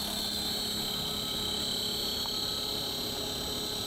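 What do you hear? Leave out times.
Blender driven by a 1/4 horsepower three-phase AC induction motor on a variable-frequency drive, running through its programmed speed sequence and churning water in the glass jar. It makes a steady motor hum under a constant high whine.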